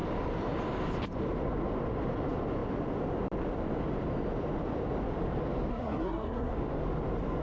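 Subway train running through the tunnel: a loud, steady rumble and roar of wheels on rail, with a faint steady whine. Two brief clicks sound about one and about three and a half seconds in.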